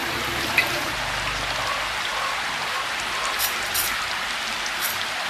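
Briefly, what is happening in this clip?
Pisang molen deep-frying in a steel wok: hot oil sizzling steadily, with scattered clicks of a spatula and tongs against the pan.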